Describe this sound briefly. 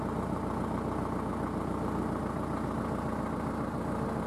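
ZTM-60 (YuMZ) tractor's diesel engine idling steadily.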